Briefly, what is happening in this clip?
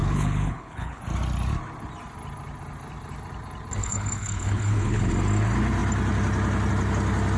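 Diesel engine of heavy earthmoving equipment running under load, its speed rising and falling.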